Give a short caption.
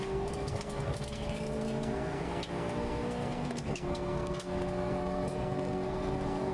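Toyota Corolla FX-GT's twin-cam four-cylinder engine heard from inside the car, revving hard and changing up through the gears on a gravel climb.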